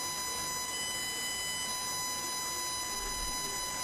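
Steady background hiss of a home screen-recording setup, with a thin continuous electrical whine from the microphone and computer. A faint low bump is heard about three seconds in.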